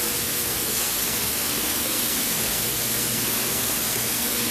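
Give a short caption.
A steady, even hiss with a faint low hum beneath it, unchanging throughout.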